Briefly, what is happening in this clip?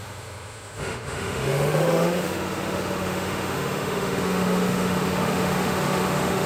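Turbo-diesel engine of a six-wheeled trial truck working hard in deep mud. The engine note falls away abruptly several times as the throttle is lifted and climbs back up as it revs again, with a high turbo whistle rising and falling along with it.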